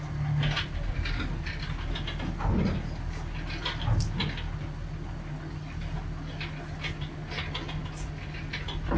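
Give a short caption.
A vehicle engine running steadily at idle, with scattered metallic clanks and knocks as a heavy diesel engine hanging from a shop engine hoist shifts and is drawn out of a truck's engine bay.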